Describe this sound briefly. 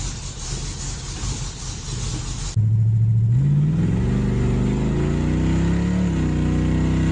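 A carbureted car engine running with the hood open, a rough, unsteady sound broken by two brief cuts.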